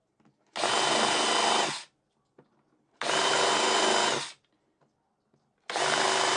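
Power drill fitted with a countersink bit, running at steady speed in three short bursts of just over a second each, countersinking pre-drilled screw holes in wood.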